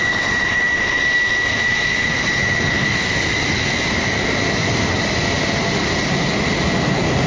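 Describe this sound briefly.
F-16 Fighting Falcon's single turbofan jet engine running steadily as the fighter taxis: a steady high whine over a constant rush of jet noise.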